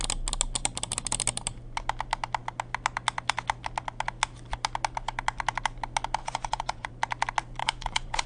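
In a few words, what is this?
mouse click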